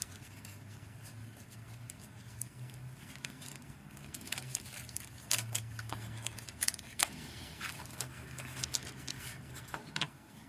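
Stiff parchment paper crinkling and rustling as folded tree panels are handled and slotted into a paper base, with many small sharp crackles and clicks, busiest and loudest about five to seven seconds in. A low steady hum runs underneath.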